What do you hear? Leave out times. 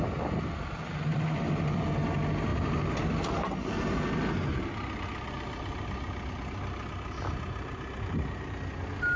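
Cat 420F backhoe loader's diesel engine running.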